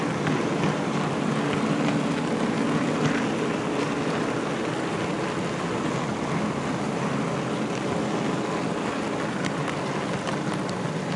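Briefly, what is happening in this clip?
Steady rolling rumble of an HO-scale model train car running along the rails, picked up by a microphone riding on the car itself.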